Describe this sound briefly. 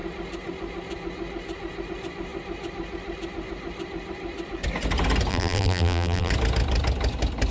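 Caterpillar D4 dozer engine during a cold start: running with a quick, even rhythmic beat.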